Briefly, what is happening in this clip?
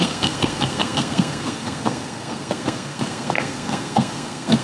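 A felting needle stabbing over and over through orange wool roving into a foam pad, tacking the roving onto the wool core.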